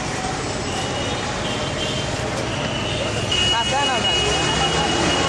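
Busy street ambience: steady traffic noise and voices of people nearby, with a high steady tone sounding through the second half.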